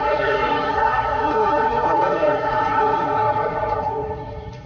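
Multi-note air horn of an approaching CC206 diesel locomotive, sounding one long blast that starts suddenly and fades out near the end.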